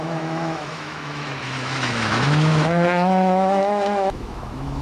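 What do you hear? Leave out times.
Rally cars passing at speed, engines revving hard, their pitch climbing and dropping again and again with gear changes and lifts off the throttle, over tyre and gravel noise. The sound breaks off suddenly a few times as one car gives way to the next.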